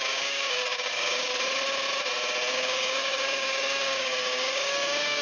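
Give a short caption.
Drag-racing quad's engine held at high revs during a burnout, the rear tyre spinning and smoking.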